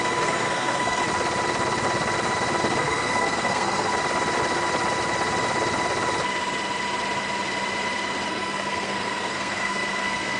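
Steady engine and rotor drone from the helicopter carrying the camera, with a constant high whine. About six seconds in, it changes to a slightly quieter, steadier hum with a low tone.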